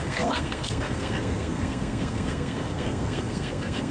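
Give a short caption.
Sheepadoodle and Doberman pinscher puppy play-fighting.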